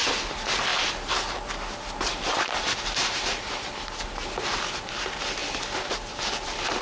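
Fabric rustling as a cotton apron's waist strings are pulled and knotted, in short scattered rustles, the loudest near the start and about two and a half seconds in.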